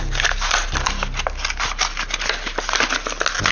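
Stiff plastic blister pack of a die-cast toy car being pried and pulled off its cardboard backing by hand: a run of irregular crackles, clicks and snaps of the plastic.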